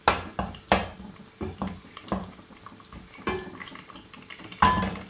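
Heavy wooden spoon stirring and mashing soft-cooked fruit in an aluminium pot, knocking against the metal about six times at uneven intervals, the loudest near the start and near the end.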